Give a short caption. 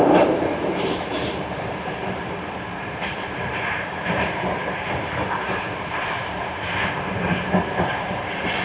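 Passenger train running along the track, with the rumble and clatter of its wheels on the rails.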